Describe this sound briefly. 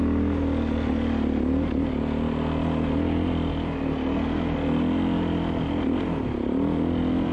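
Dirt bike engine revving up and down with the throttle as it is ridden along single track, heard from a helmet-mounted camera, with several short throttle let-offs where the pitch drops.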